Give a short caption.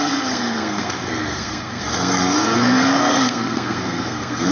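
An off-road 4x4's engine revving up and down several times as it works through deep mud.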